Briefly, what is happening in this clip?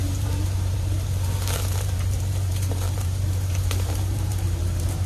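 Charcoal and wood cooking fire crackling under whole catfish grilling on a wire rack, with a few sharp pops over a steady low hum.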